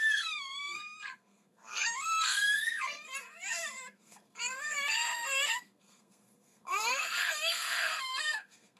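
Baby screaming in long, very high-pitched squeals, about five bouts each sliding up and down in pitch, with short breaks between.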